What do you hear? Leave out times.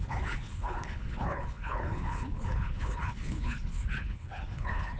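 Dogs barking and yipping rapidly and repeatedly, excited by a bite tug being swung above them, over a steady low rumble.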